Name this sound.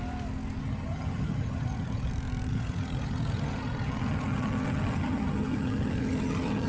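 bus engine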